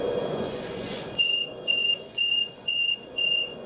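LTV 1150 ventilator alarm beeping: a high-pitched beep repeating about twice a second, starting after about a second and a half of noise. It signals that airway pressure has gone above the 60 cmH2O high-pressure limit, with a high-PEEP alarm as well.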